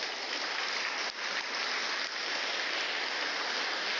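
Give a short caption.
Audience applause after an orchestral piece ends.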